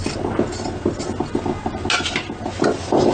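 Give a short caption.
Metal spatula and hands scraping and rubbing against a metal kadhai while powdered sugar is mixed into a stiff cocoa-mawa dough.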